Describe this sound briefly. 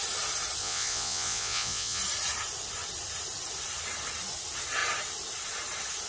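Gravity-feed airbrush hissing in bursts as its trigger is pressed and released, spraying thinned enamel onto a model car body.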